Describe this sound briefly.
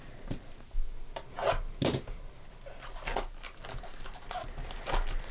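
A 2024 Topps Series 1 Baseball blaster box being handled and torn open by hand: a run of irregular rips and rustles.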